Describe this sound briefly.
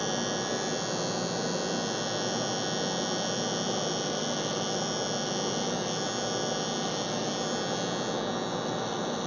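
Electric hair clipper running with a steady hum as it cuts short hair around the ear and hairline, changing slightly in tone as the blade moves.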